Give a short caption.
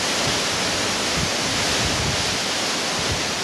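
Hurricane-force wind blowing steadily on a camcorder microphone as an even, unbroken rush of noise, with heavy surf mixed in.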